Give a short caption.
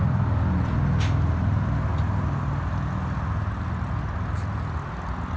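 Diesel engine of a 2024 GMC Sierra 2500 AT4X HD, the 6.6-litre Duramax, idling with a steady low rumble.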